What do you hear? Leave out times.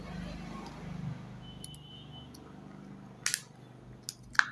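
Foil and plastic wrapping of a Kinder Joy-style candy egg being crinkled and peeled off by hand: bursts of sharp crackles.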